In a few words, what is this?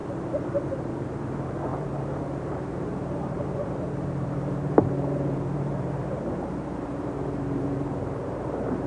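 engine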